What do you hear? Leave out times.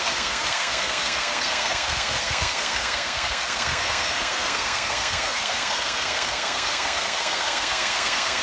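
Light steady rain falling on foliage, grass and pavement: an even, unbroken hiss.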